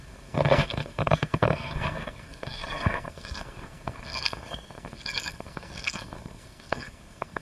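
Goats bleating just after a doe has given birth to twin kids: one loud, low call about half a second in, then several short, fainter, higher calls.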